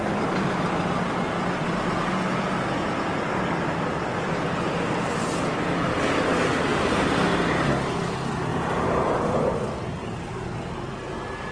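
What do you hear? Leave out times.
Road traffic passing close by.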